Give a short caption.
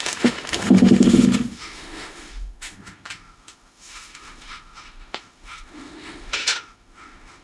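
Rummaging on a garage shelf.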